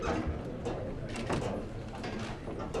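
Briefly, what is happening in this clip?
Indistinct chatter of a crowded room, with quick runs of sharp clicks from press cameras' shutters firing as a fighter poses on the scale.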